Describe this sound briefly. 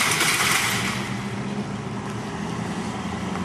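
Pickup truck engine idling close by, a steady low hum.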